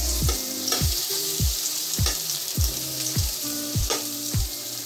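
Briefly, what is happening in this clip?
Ground jackfruit-seed paste frying in ghee in a nonstick pan, sizzling steadily as a spatula stirs it, with frequent scrapes and taps of the spatula against the pan.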